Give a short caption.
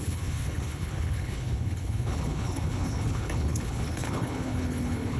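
Street traffic.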